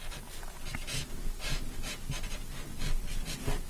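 Yellow Chartpak marker rubbed over plain printer paper in quick, repeated short strokes, filling in a colored area.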